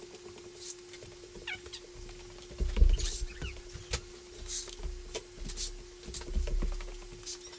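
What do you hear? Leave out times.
Wooden dowels being slid out from under a sheet of Formica laminate laid on contact cement: scattered clicks and wooden knocks, short scrapes, and a few dull thumps, over a steady low hum.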